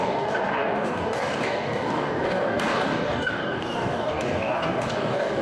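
Badminton rally in a large echoing hall: sharp racket-on-shuttlecock hits about every second and a half, with short squeaks of court shoes on the floor, over a steady murmur of voices and play from other courts.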